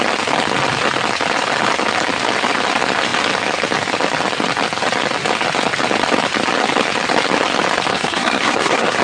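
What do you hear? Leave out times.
Heavy rain falling steadily, a loud dense hiss of drops.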